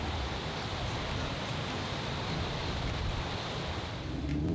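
Ocean surf washing onto a sandy beach, a steady hiss with wind on the microphone. Near the end a car engine comes in louder.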